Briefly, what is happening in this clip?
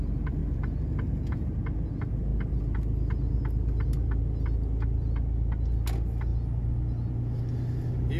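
Truck engine droning steadily as heard inside the cab while driving.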